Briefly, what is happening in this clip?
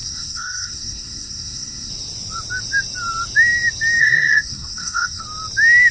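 A man whistling a cheerful tune with his lips, in phrases of short notes, upward slides and a few held notes, with pauses between phrases.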